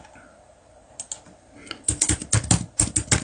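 Typing on a computer keyboard: a few faint taps early on, then a quick run of keystrokes, about seven a second, starting a little after one and a half seconds in.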